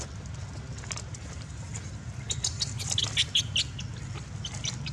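Outdoor ambience: a steady low rumble, with a quick run of short high chirps and clicks from about two and a half to four seconds in.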